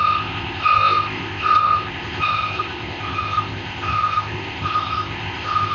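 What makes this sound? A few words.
truck reversing alarm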